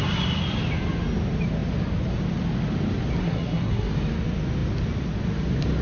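Steady, loud low rumble of outdoor background noise, with no distinct events.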